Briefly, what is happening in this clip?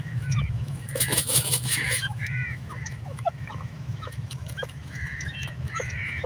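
Grey francolin giving soft short calls in quick runs of three to five notes, with scattered clicks of pecking in the soil.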